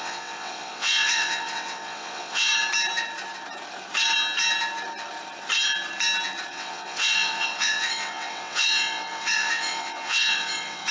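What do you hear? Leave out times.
Italian railway level-crossing bells ringing, a mix of FS 64 and TD 96/2 bell types, warning that a train is approaching. The rapid metallic strikes start suddenly and overlap out of step, each with a ringing tail.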